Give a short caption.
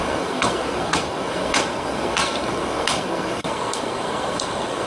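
Dry sticks snapping by hand, about ten sharp cracks.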